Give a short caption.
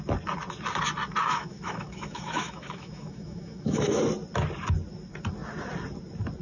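Cardboard and paper phone packaging being handled: card flaps and inserts rustling, scraping and sliding against each other in short irregular bursts.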